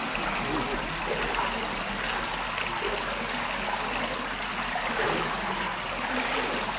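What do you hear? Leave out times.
Steady running water trickling and splashing into a zoo pool from an inlet pipe.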